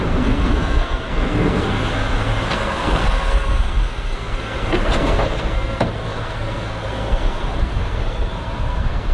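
Kubota compact tractor's diesel engine running steadily while it plows snow, with a few sharp knocks and scrapes from the plow about two and a half, five and six seconds in.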